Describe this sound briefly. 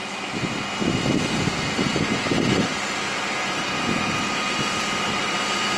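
Fendt 514 tractor running steadily under load as it pulls a McHale round baler, with a high whine over the engine note.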